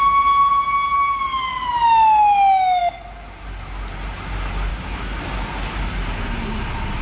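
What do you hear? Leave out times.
Fire engine siren: a held wail tone that falls away and stops.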